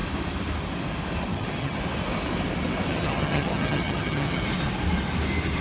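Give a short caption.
Freight train cars, mostly tank cars, rolling past at steady speed: a continuous low rumble of steel wheels on rail, broken by irregular sharp clicks and brief squeals from the wheels.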